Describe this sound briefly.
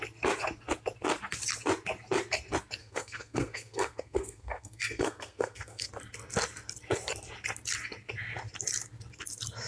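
Close-miked eating of chicken curry with rice, dal, green chili and cucumber: chewing and biting, with many quick, sharp mouth noises at an uneven pace.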